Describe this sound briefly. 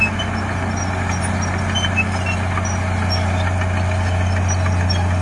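Crawler bulldozer's diesel engine running steadily under load while pushing soil.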